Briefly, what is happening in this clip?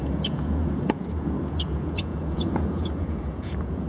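Tennis balls struck by a racket and bouncing on a hard court during a rally.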